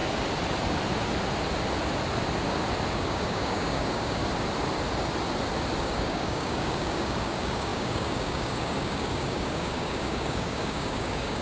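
River water rushing over shallow rapids: a steady, unbroken rush.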